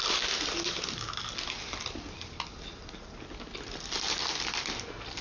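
Paper taquito wrappers crinkling as they are handled while the taquitos are bitten and chewed, in two spells: through about the first second and a half, and again about four seconds in.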